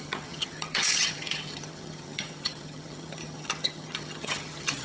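Small plastic Lego bricks clicking and clattering against each other and the wooden tabletop as pieces are handled and pressed together, in scattered light clicks with one louder rattle about half a second in.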